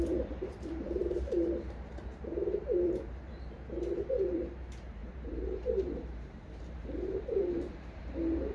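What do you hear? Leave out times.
Racing pigeons cooing in a loft.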